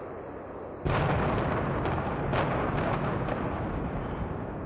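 Building implosion with demolition charges going off: a sudden heavy blast about a second in, then a rolling low rumble with a string of sharp cracks over the next few seconds.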